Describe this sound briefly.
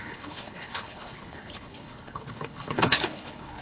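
Small clicks and rattles of wire-harness plugs being pulled from a CRT television's circuit board, with the loose wires being handled.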